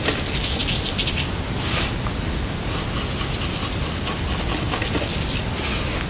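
Salt shaken from a canister in a few short shakes, the grains pattering quietly onto wet watercolour paper.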